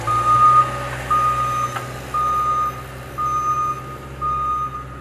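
Skid-steer loader backing up, its reverse alarm beeping about once a second over the steady hum of its running engine.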